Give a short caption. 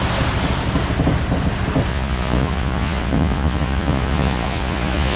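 Steady wind buffeting the microphone over the rush of choppy sea water around a boat under way, with a low rumble underneath.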